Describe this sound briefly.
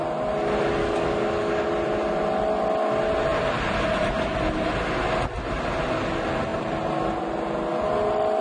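Ford Mustang Shelby GT500's supercharged V8 exhaust on the move, heard through a microphone in the trunk: the engine note rises and falls several times as the car pulls and eases off.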